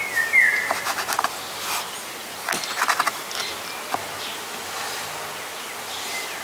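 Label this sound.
wooden board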